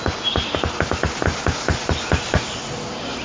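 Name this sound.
cleaver chopping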